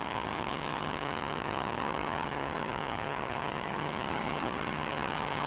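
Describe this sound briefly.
Steady, even hum of a 2021 Mazda 6's 2.0-litre four-cylinder petrol engine running at idle.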